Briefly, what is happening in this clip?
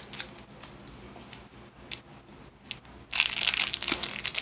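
Clear plastic lollipop wrapper crinkling as it is twisted and pulled off the candy, in several bursts.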